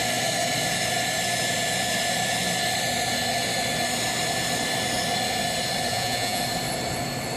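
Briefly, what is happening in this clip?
Electric heat gun running steadily, blowing hot air to shrink heat-shrink tubing over a freshly soldered power-cord wire joint. A steady blowing rush with a thin high tone.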